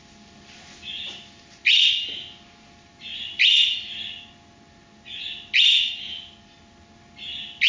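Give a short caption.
Budgerigar giving its contact call.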